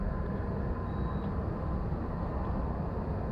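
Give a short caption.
Steady low industrial din from the Zug Island steel works across the river.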